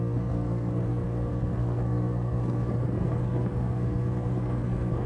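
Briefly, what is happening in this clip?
TrailMaster XRS 150 buggy's GY6 150cc single-cylinder four-stroke engine running at a steady, unchanging pitch as the buggy drives along.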